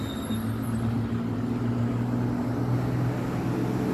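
Motor vehicle engine running with a steady low hum over road-traffic noise; its pitch rises slightly near the end.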